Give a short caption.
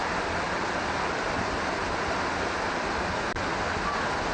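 Waterfall cascading down rock close by.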